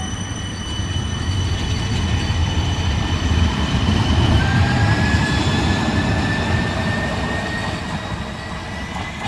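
Siemens Avanto tram-train moving off past the listener, its electric traction drive giving a whine that rises in pitch as it picks up speed, over a low rumble of wheels on rail. The sound swells to a peak midway and then fades as the train draws away.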